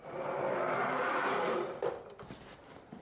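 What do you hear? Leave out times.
A plywood saw carrier sliding down the chainsaw mill's vertical conduit rods. There is a knock first.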